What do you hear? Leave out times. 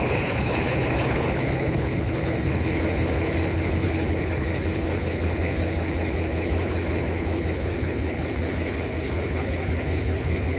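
Locomotive engine idling: a loud, steady low drone with a few higher steady tones above it, from the diesel locomotive coupled to the front of a steamed-up DR Class 52 steam locomotive.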